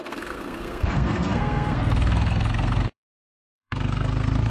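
Diesel tractor engine running steadily with a low, even rumble. It grows louder about a second in, cuts out for nearly a second about three seconds in, then comes back.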